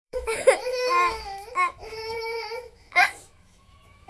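A young girl crying: a long drawn-out wail with a brief break in the middle, then a short sharp sob about three seconds in.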